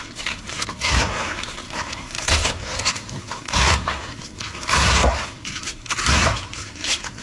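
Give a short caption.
Fresh spinach leaves rustling and crinkling as they are gathered and folded on a bamboo cutting board, after a few knocks of the board and knife being set down.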